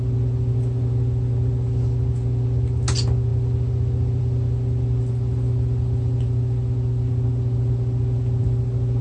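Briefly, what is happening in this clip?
Steady low hum.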